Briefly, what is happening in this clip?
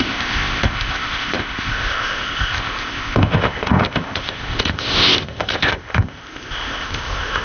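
Steady rain pattering on and around a van, with scattered knocks and clatter throughout.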